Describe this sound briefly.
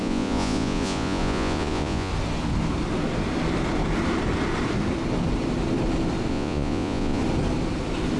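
Fiat 418 AC city bus under way, heard from inside the passenger cabin: its diesel engine runs with the note rising and falling as the revs change. Road noise and short rattles and clicks come from the bodywork throughout.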